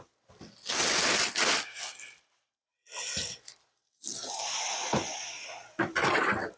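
Unpacking noises: cardboard box panels scraping and flexing and plastic packaging rustling, in irregular bursts, with a few sharp knocks near the end.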